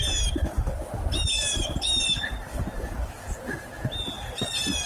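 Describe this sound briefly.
A bird calling over and over, short falling notes mostly in pairs, with soft footsteps crunching in snow underneath.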